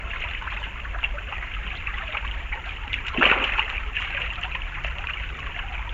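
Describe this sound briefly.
Shallow stream trickling steadily over stones.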